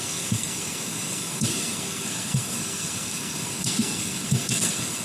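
Computer mouse clicking: about nine short sharp clicks at uneven intervals, several in quick succession near the end, over a faint steady hiss.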